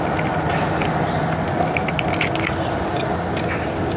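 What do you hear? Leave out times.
Irregular sharp taps and clicks of animals feeding at a windowsill feeding spot, over a faint background with a few faint, short high chirps.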